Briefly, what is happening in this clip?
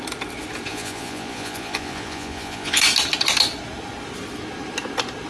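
Plastic clicks, rattles and scrapes from the Dyson DC58 handheld vacuum's housing parts being handled and pressed together.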